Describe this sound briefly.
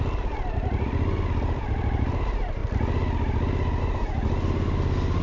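Suzuki V-Strom 1050XT's V-twin engine running at low revs as the motorcycle is ridden slowly across a dirt yard and pulled up, its pitch wavering a little.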